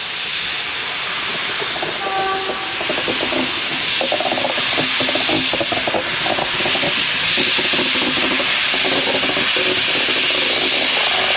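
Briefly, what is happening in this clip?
Class 50 steam locomotive blowing steam from its open cylinder drain cocks.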